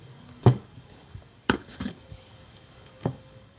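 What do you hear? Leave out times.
Spare parts and their packaging being handled: scattered clicks, taps and knocks at irregular intervals, a few sharper than the rest.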